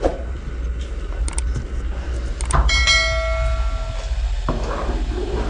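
Metal clinks and knocks, then a sharp metallic clank about two and a half seconds in that rings on with several high tones for about a second and a half, over a steady low rumble.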